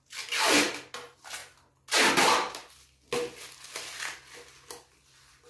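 Protective plastic film being peeled off a tray lid, crackling and crinkling in several bursts, the loudest about two seconds in.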